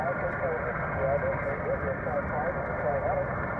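Kenwood TS-480HX HF mobile transceiver receiving a weak distant station on single sideband: a faint voice buried in steady radio hiss from the rig's speaker, with truck road and engine rumble underneath.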